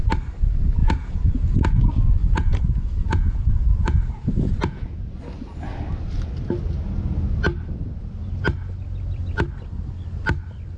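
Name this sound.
machete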